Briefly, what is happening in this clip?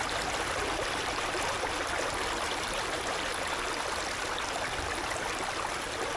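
A small brook running shallowly over stones.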